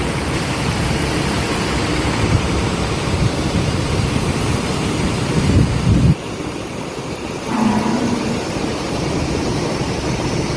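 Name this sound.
bus engine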